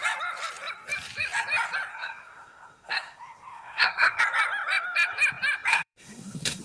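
Animal calls: many short, high, wavering cries in quick succession. They break off about six seconds in and give way to a steady low rumble.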